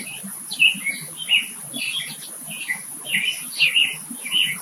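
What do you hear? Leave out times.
Small birds chirping.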